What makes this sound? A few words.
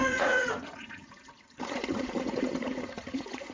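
toilet flush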